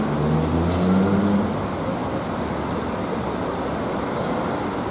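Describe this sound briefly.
Road traffic: a broad hiss of passing vehicles.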